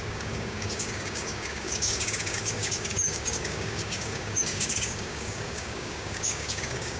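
Hummingbirds giving quick runs of very high chips and twittering chatter in several short bursts, the busiest stretch about two to three and a half seconds in.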